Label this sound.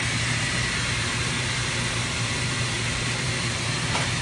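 washing machine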